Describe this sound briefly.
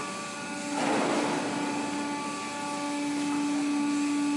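Delta TP 750/500 surface grinder running without cutting.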